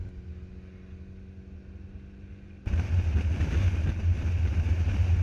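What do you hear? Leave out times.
Motorcycle engine heard from the rider's own bike, rising in pitch as it accelerates.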